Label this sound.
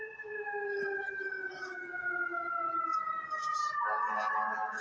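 siren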